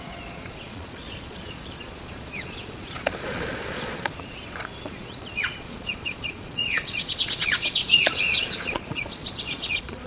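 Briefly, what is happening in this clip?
Steady high-pitched insect chorus with bird calls over it.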